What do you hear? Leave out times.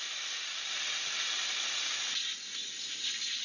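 Compressed air hissing steadily out through the valve stem of an F-35 landing-gear tire as it is deflated before removal.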